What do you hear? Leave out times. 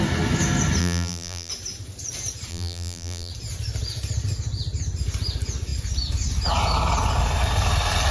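Forest ambience: small birds chirping over and over, high and brief, over a steady low rumble.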